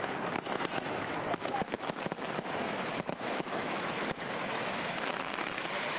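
Aerial fireworks shells bursting in a dense barrage: many sharp bangs in quick succession over a constant noisy din.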